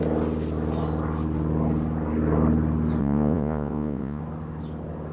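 A steady low engine drone with several even tones, cutting off suddenly with a click near the end.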